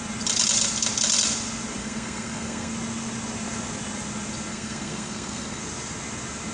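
Two short clattering rattles about half a second and half a second in, then a steady workshop hum with a faint high whine.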